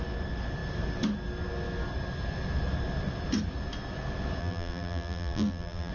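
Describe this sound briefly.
Sharp clicks from the elevator control cabinet's contactors and relays, about half a dozen at irregular intervals, as the test buttons on the panel are pressed. Under them runs a steady low drone with a thin high whine.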